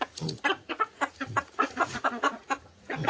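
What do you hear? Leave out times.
Chickens clucking in short sharp calls.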